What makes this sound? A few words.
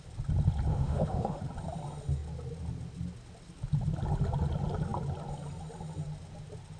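scuba bubbles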